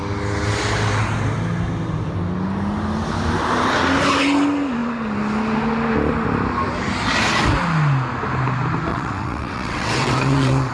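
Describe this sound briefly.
Cars driving past one after another, engines accelerating with their notes rising and dropping as they change gear, and several loud pass-bys.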